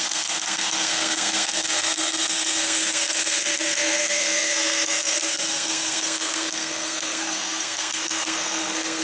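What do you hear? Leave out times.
KATO N-gauge 787 series model train running along the track: a steady small-motor whir with many light clicks from the wheels on the rail joints.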